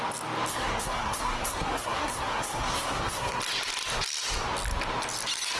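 Cordless impact driver hammering in repeated runs as it drives down intake manifold bolts on a big-block Chevy engine, with a short pause about four seconds in.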